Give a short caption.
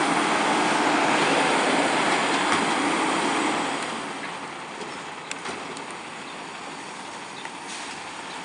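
Automated side-loader garbage truck working carts.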